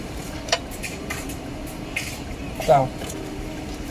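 A few light clicks and rustles of wiring and plastic plug connectors being handled, over a faint steady hum.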